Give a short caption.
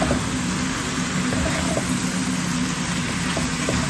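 Pork steak and sliced mushrooms sizzling in a wok.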